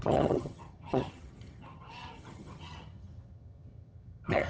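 Geese honking in a series of separate calls, the loudest one near the end.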